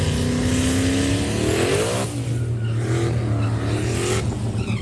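Pickup truck's engine revving hard with a rising pitch, falling back about two seconds in, then revving up again and cutting off sharply about four seconds in.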